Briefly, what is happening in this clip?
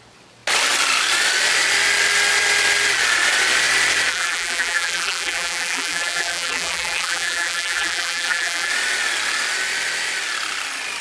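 Skil electric jigsaw cutting through a wooden board.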